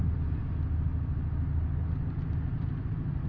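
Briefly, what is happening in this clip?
Steady low engine drone and tyre noise of a vehicle driving along a slushy, snow-covered road, with a few faint ticks.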